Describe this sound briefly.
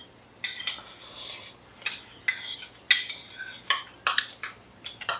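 Metal spoons and chopsticks clinking and scraping against small stainless-steel bowls and dishes while eating: faint, irregular light taps, some with a short metallic ring.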